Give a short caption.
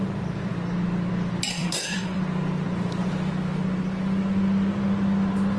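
A metal spoon stirring lentils and couscous into a yogurt drink in a glass bowl, knocking lightly against the glass a few times.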